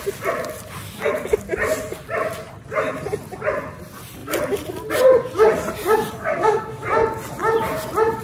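Doberman whimpering and yelping in short pitched cries, about two a second, the cries growing clearer and more tonal about halfway through; the dogs are locked in a mating tie.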